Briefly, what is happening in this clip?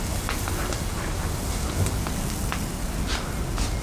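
Thin pancake batter sizzling as it is poured onto a hot domed iron saj griddle: a steady hiss with scattered sharp crackles and pops.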